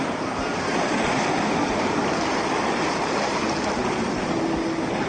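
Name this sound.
ocean waves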